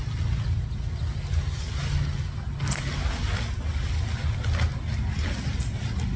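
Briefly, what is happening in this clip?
Thin tent fabric rustling now and then as the fly is pulled out of its bundle, spread and lifted by hand.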